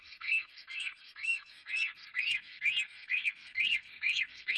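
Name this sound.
black stork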